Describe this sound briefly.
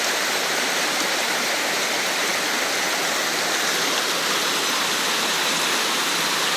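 Creek water flowing steadily in an even rushing hiss.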